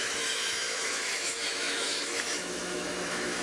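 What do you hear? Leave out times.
Bench grinder's wire wheel running steadily, scrubbing heavy corrosion off the aluminium base plate of a GM 3.8 V6 ignition coil-pack module held against it.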